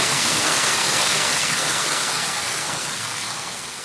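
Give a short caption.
Heavy rain mixed with hail falling steadily.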